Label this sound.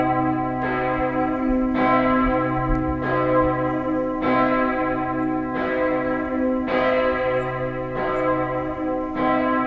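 church bell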